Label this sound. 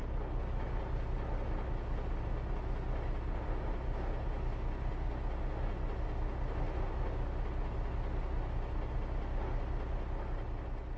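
vehicle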